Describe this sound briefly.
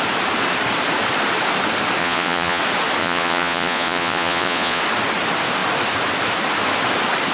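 Small rocky stream flowing over riffles, a steady rush of water.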